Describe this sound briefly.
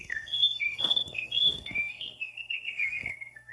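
High bird-like chirping: a quick run of short chirps, many falling in pitch.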